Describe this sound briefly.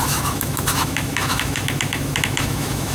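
Razer Basilisk V3 gaming mouse's buttons and scroll wheel clicking in irregular clusters and quick runs of sharp clicks.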